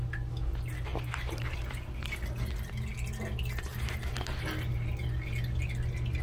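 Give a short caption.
Hydraulic elevator machinery running: a steady deep electrical hum with a fainter whine above it and scattered light clicks.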